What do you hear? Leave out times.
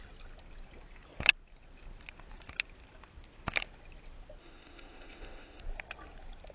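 Underwater sound picked up by a GoPro in its housing just below the surface while snorkelling: muffled water movement.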